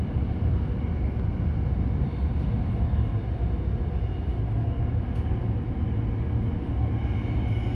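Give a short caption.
Tokyo Metro Namboku Line subway train running through a tunnel, heard from inside the car.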